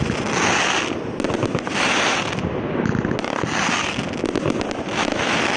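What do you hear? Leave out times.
Hallmark Terra Ferma 25-shot firework barrage cake firing.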